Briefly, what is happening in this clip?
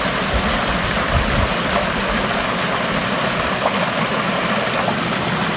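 Small woodland brook flowing over rocks: a steady rush of running water, with a few soft low bumps.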